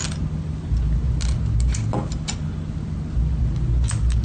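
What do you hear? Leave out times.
Plastic LEGO bricks clicking as they are pressed together and handled.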